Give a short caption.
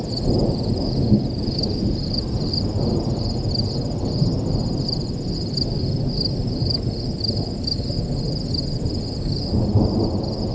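Wind gusting on the microphone, a low rushing noise that swells several times, over a steady high trill of insects such as crickets.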